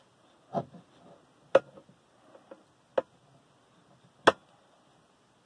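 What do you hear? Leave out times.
Handling of a steel screw-pin shackle while cord is wrapped around its pin and bow: light, irregular clicks and taps, about ten of them, with quiet between.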